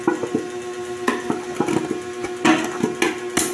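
A metal Royal Dansk butter cookie tin being handled while its sealed lid is worked open: a string of sharp clicks and taps of fingernails and metal, the loudest a few seconds in, over a faint steady hum.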